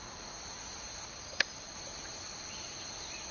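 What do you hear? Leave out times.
Steady high-pitched drone of forest insects, several even tones held without a break.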